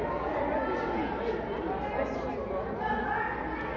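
Chatter of many students' voices talking over one another in a school gymnasium, with no single voice standing out.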